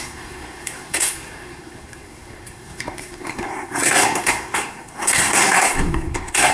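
Aluminium pressure cooker's inner-fitting lid being twisted free and lifted out after cooking, knocking and scraping against the pot's rim. Two single light clicks, then from about four seconds in a run of close metal clanks, with more near the end.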